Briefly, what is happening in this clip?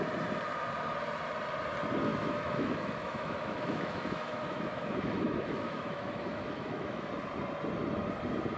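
Kubota DC-95 combine harvester running steadily as it works, its engine and threshing machinery giving a constant pitched hum.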